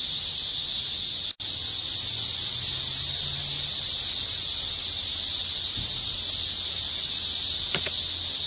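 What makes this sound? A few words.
cicada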